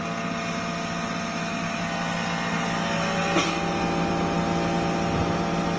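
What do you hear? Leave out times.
A 5 HP stoneless flour mill (atta chakki) runs steadily, a motor hum with several steady tones, as it grinds wheat fed from its hopper.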